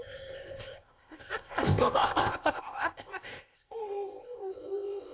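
A man imitating a koala with his voice: a held, slightly rising whine lasting about a second, then laughter, then a second long held whine from about three and a half seconds in.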